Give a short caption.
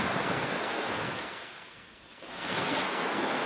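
Ocean waves breaking and washing onto a shore.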